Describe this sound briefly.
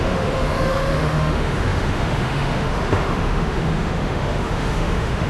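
Steady city street traffic noise from passing cars and motor scooters.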